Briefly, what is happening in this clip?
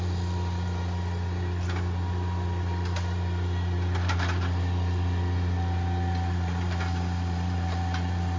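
Engine of a Bobcat MT100 mini track loader running at a steady speed, with a few sharp knocks along the way.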